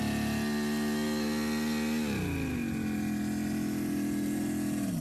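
Force 150 hp two-stroke outboard running on a dynamometer. It is revved up, held at a steady high speed for about two seconds, then eased back to a lower steady speed and dropped again near the end. It doesn't open up, which the mechanic puts down to the engine being gassed out on fuel that isn't burning.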